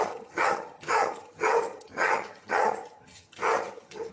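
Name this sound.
dog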